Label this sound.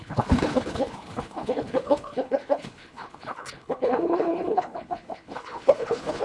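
chicken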